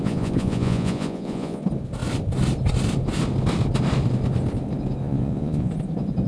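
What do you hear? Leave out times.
A motor running steadily, with irregular crackles and knocks over it.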